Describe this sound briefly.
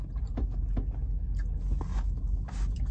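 Eating sounds: spoons clicking and scraping against bowls and someone chewing, with a few short bursts of noise, over a steady low hum.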